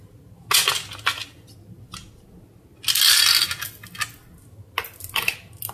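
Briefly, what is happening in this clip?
Clear slime worked by hand, giving irregular crisp clicking and crackling pops.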